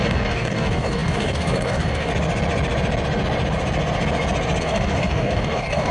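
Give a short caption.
Norfolk Southern diesel locomotives running light past at close range.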